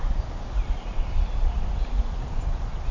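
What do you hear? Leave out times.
Outdoor park ambience: wind buffeting the microphone, an irregular low rumble.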